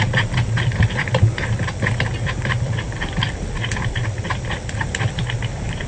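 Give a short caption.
Irregular light clicks and taps of plastic and metal parts being handled, as threaded clamp rods with rubber knobs are fitted into the plastic frame of an angle grinder sliding stand.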